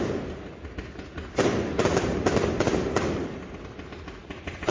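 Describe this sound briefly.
Consumer fireworks battery (cake) firing shot after shot: repeated launch thumps and aerial bursts with crackling.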